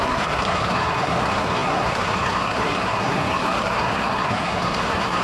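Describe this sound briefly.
Compact tractor's diesel engine running steadily under load as it drags a 6,000-pound boiler on wooden skids by chains.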